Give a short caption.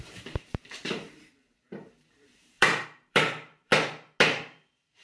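Steel box-section frame being knocked together onto plastic connectors.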